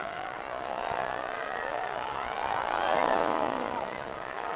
Idrettsveien, Bergen, Norge - Goal!
At the game, the local fotball team (BRANN) scores a goal (at the 40 sec mark. gets loud).
Recorded with a ZOOM H1 right in front of the local supporters at a low gain due to sudden loudnes.
Bergen, Norway, 21 April